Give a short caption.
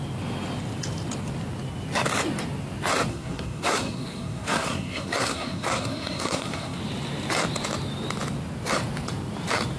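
Fire striker scraping out sparks onto tinder in short, sharp strikes.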